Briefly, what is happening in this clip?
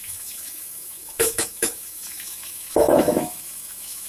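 Boiled cluster beans sizzling as they drop into hot mustard oil in a steel kadhai.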